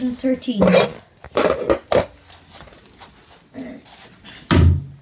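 Pen scratching on paper in a few short, quick strokes as a darts score is written down, followed near the end by a single louder thud.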